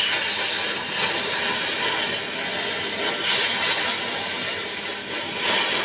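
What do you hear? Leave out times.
Stick welding arc sizzling steadily as a rod is run on the cast iron rear axle housing of a tractor.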